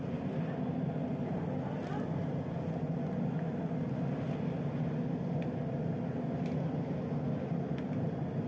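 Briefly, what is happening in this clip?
Steady low rumbling noise of commercial kitchen equipment around a gas-fired rice pot, with a few faint clinks.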